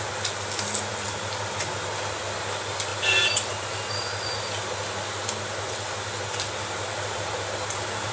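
Eating by hand: fingers mixing rice on a metal plate and small mouth clicks of chewing, over a steady background hum, with a short louder ringing sound about three seconds in.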